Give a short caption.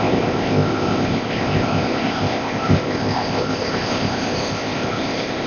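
Class 153 single-car diesel railcar running in slowly to stop at the platform.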